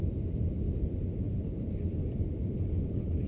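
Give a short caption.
Cabin noise of an Airbus A380-861 climbing after takeoff: a steady low rumble from its four Engine Alliance GP7200 engines and the airflow along the fuselage, heard from inside the cabin.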